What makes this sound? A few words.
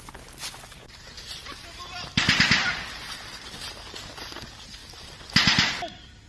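rifle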